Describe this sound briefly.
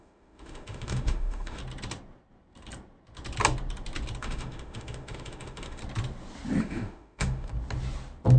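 Typing on a computer keyboard: an irregular run of key clicks, a few of them louder.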